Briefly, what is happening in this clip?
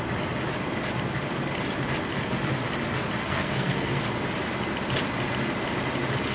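Steady noise in an Airbus A330's flight deck during a takeoff at TOGA thrust, with the engines at full takeoff power. Engine and airflow noise with a constant low hum underneath and a few faint clicks.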